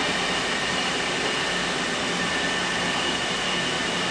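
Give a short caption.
Sydney Trains K-set double-deck electric multiple unit running, heard from inside the carriage's door vestibule: a steady running noise of wheels on rail, with steady high-pitched tones above it.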